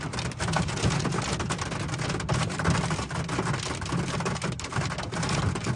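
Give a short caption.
Heavy thunderstorm rain pelting a car's roof and windshield, heard from inside the cabin: a dense, steady patter of hard hits.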